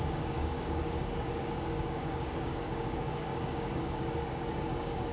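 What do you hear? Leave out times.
Cabin sound of a Mercedes-Benz Citaro C2 LE city bus driving along: steady engine drone and road rumble with a few even, steady tones.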